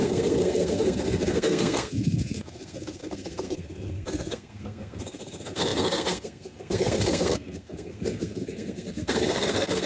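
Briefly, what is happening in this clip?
Graphite pencil sketching and shading on paper: scratchy rasping strokes that come in runs, with short pauses between them.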